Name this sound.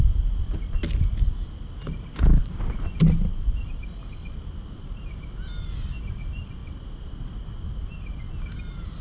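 songbird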